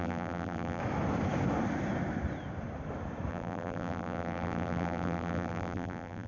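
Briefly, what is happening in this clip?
Small sea waves breaking and washing up a sandy beach.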